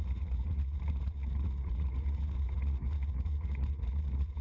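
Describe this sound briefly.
Steady low rumble of wind buffeting the microphone of a bicycle-mounted action camera.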